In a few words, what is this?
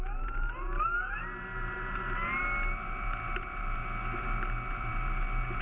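model airplane motor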